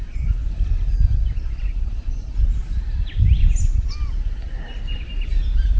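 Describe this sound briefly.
Wind buffeting the microphone in gusts, with birds chirping and whistling.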